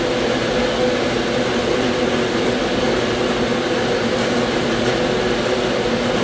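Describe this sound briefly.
Bullet-style personal blender running steadily at full speed, blending frozen apple pieces and other ingredients into a smoothie.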